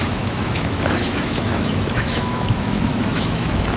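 An English bulldog puppy moving about in grass: faint scattered rustles and small ticks over a steady background hiss.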